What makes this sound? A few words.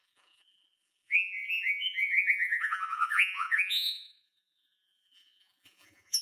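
shama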